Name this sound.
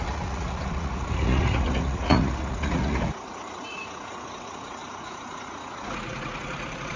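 truck engine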